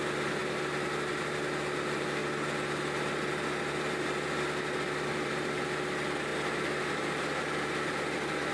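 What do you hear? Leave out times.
Light aircraft's engine and propeller running steadily, heard from inside the cabin: an even drone with several steady tones and no change in pitch or level.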